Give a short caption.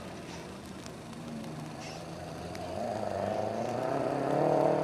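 Rally car engine revving hard, its pitch repeatedly climbing and dropping back as it accelerates and slows through the bends.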